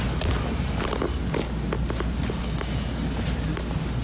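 Bare feet and gi cloth on a grappling mat as a man gets up from a pass: a brief swish of fabric at the start, then scattered soft taps and rustles, over a low steady room hum.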